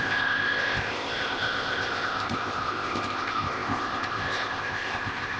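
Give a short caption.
HO-scale model train running along the track, heard from a phone riding on the train: a steady mechanical whine that wavers slightly in pitch.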